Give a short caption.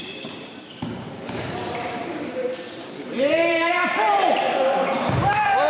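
A handball bouncing on a sports hall's wooden floor amid players' calls and shouts, echoing in the hall.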